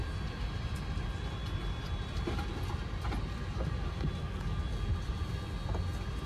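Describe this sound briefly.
Steady cabin ventilation noise inside an Airbus A380: a low rumble with a few faint steady whining tones above it. A few short sharp knocks.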